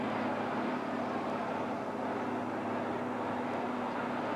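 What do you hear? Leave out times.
Green John Deere farm tractor's engine running steadily under load while pulling a weight sled down a dirt track.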